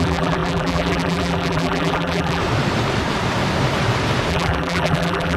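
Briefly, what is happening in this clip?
Mountain stream rushing steadily over rocks in small cascades.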